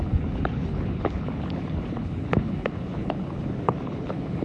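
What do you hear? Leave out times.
Heavy rain pouring onto grass and a water-filled trench.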